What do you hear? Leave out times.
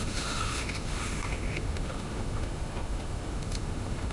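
Close-miked bites into a crisp raw apple and chewing of its flesh.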